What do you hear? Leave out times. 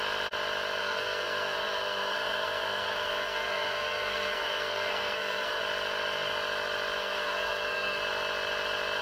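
Small 12-volt air compressor running steadily while inflating an old tractor tire, its motor giving an even, unchanging drone.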